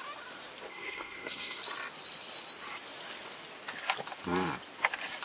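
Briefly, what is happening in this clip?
Steady high-pitched insect chorus shrilling through the summer heat.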